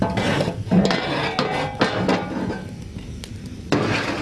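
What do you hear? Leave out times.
Repeated metal clanks and knocks on a small wood-burning iron stove as its iron lid is handled with a hook.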